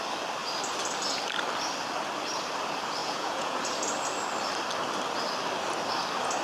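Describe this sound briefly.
Outdoor ambience.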